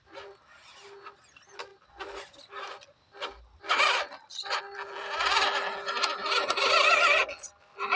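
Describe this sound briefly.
Electric motors and gearboxes of small RC crawler trucks, an MN78 Cherokee and a WPL C24 pickup, whining in short bursts as they crawl up a dirt trail.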